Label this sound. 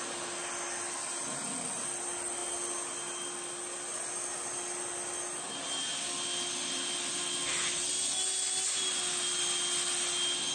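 vacuum cleaner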